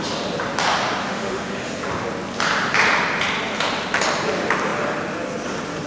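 Table tennis ball bouncing a few times at uneven intervals, short sharp clicks rather than the steady rhythm of a rally, with voices murmuring in the hall.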